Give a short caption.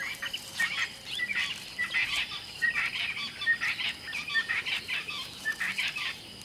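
Natural bush ambience: a steady high insect trill throughout.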